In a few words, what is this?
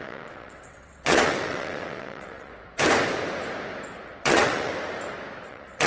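rifle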